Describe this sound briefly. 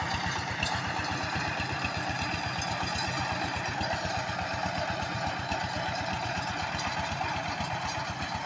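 A 14 hp diesel power tiller's single-cylinder engine runs steadily under load with a rapid, even chugging beat. It gets slightly quieter as the machine moves away.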